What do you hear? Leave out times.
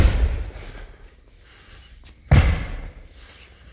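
Sharp thuds and slaps of a Shaolin kung fu form, from feet stamping and landing on the sports-hall floor and strikes against the body and uniform.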